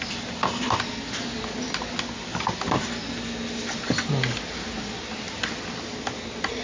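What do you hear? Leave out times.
Scattered light clicks and taps of the humidifier's plastic housing and water tank being handled, about eight in all.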